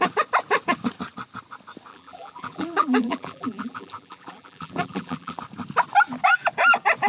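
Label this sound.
duck call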